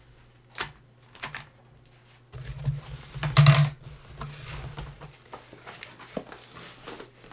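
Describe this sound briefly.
Cardboard box full of foam packing peanuts being handled and shifted, with scattered rustles and light knocks.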